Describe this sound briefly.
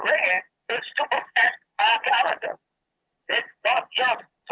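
Speech over a video call, a man's voice talking in short phrases, with the gaps between phrases cut to dead silence.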